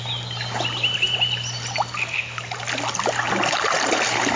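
Black Labrador swimming and then wading through shallow pond water with a stick in its mouth: water sloshing and splashing, growing steadily louder as the dog nears the bank, loudest near the end. A bird chirps a few quick notes in the first second or so.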